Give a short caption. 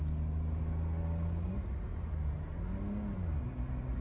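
BMW E34 525i's straight-six engine and road noise, heard from inside the cabin at highway speed.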